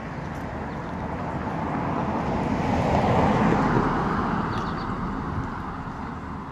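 A vehicle passing by: a rush of noise that swells to a peak about three and a half seconds in and then fades away.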